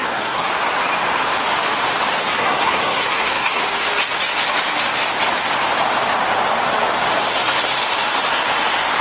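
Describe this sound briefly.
Dense city road traffic.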